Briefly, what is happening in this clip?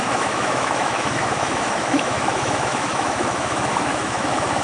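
Shallow stream running over rocks: a steady rush of water, with a few faint clicks now and then.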